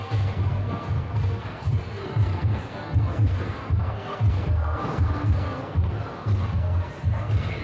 Calgary, AB, Canada - Century bowling
8 December 2015